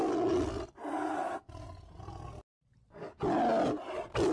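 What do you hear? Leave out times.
Lion roaring: each bout opens with one loud roar and trails off in a run of shorter, weaker calls.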